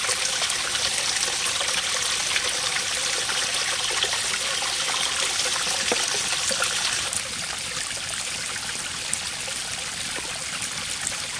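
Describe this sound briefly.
Small stream trickling steadily over rocks, with faint small clicks from handling.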